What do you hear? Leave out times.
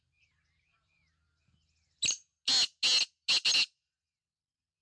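Black francolin (kala teetar) calling.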